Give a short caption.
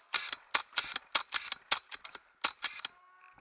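Paintball markers firing: sharp pops in quick strings.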